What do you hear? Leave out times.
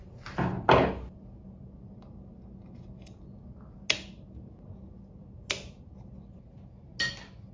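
Hand tool and bike-part handling: scattered sharp clicks and knocks from a screwdriver and the hard plastic and metal of a Shimano Ultegra Di2 shift lever being fitted to drop handlebars.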